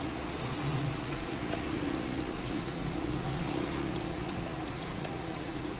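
A thin metal blade slicing into the foil pouch of a Xiaomi Mi lithium-ion polymer phone battery: a faint, steady scratchy crackle with scattered small clicks, over a steady low hum.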